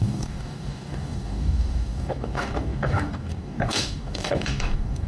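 Soaked instant noodles slide and flop out of a tipped cup onto a baking tray. Several sharp taps and knocks come in the second half, loudest about 3.5 seconds in.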